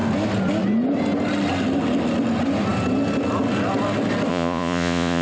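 Several demolition derby vans' and cars' engines revving up and down over and over as they push and ram one another.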